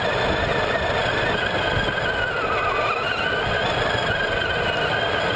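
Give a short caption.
Traxxas Summit RC truck's electric motor and geartrain whining as it drives over sand. The pitch climbs and drops with the throttle.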